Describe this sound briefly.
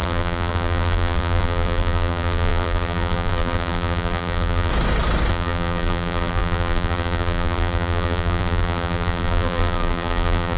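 Underbody noise of a moving vehicle: engine, drivetrain and tyres with a deep rumble, heard from beneath the chassis.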